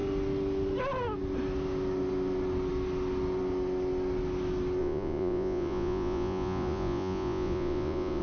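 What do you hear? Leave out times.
Motorcycle engine held at a steady highway cruise, its note barely changing, under heavy wind and road rush on a helmet-mounted microphone.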